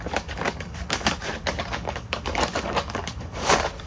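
Packaging being handled as an exhaust silencer is unwrapped: a cardboard sleeve and crumpled packing paper crackling and scraping in a quick, irregular string of clicks, with one louder scrape near the end.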